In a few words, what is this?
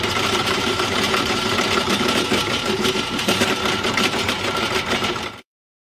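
drill press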